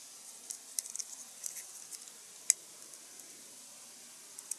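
Small plastic model-kit engine parts being handled and pressed together by hand: scattered light clicks and taps, with one sharper click a little under two and a half seconds in.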